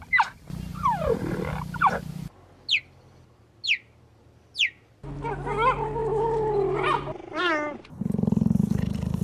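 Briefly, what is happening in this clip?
Cheetah calls in several spliced stretches.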